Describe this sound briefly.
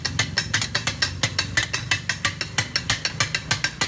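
Two steel blades chopping kothu parotta on a flat iron griddle.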